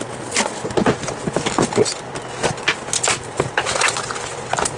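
Panini National Treasures trading-card box being opened and handled by hand: a series of irregular light knocks and taps from the cardboard box and lid, with paper rustling as the folded checklist sheets are pulled out.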